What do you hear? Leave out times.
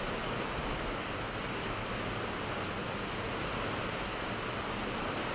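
Typhoon-force wind and torrential rain: a loud, steady rush of wind and driving rain that does not let up.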